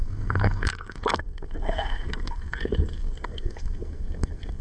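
Water splashing and sloshing against a waterproof action camera at the surface, with two loud splashes about a second in as it goes under. Then the dull, muffled rumble of the camera underwater, with scattered faint clicks.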